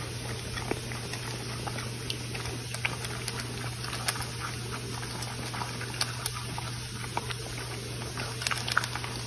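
French bulldog puppy eating dry kibble from a stainless steel bowl: scattered crunches and clicks of kibble against the metal, over a faint steady hum.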